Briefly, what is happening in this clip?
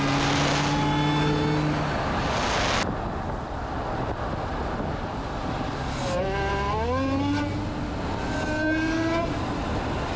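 Dodge Challenger Hellcat's supercharged 6.2-litre HEMI V8 accelerating hard through the gears, running with a new Corsa carbon-fibre air intake that makes it way louder.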